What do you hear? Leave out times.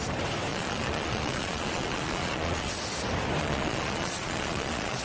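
Steady, loud rush of wind noise from airflow over a camera mounted under the wing of a C42 microlight descending on final approach.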